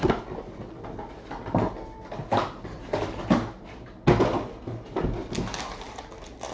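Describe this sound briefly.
Foil trading-card pack wrappers crinkling and tearing as packs are opened by hand, with the cards inside being handled: a dense, irregular run of sharp crackles and snaps.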